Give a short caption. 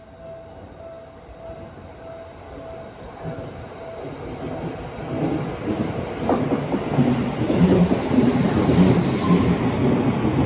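Seibu 30000 series electric commuter train passing through a station without stopping.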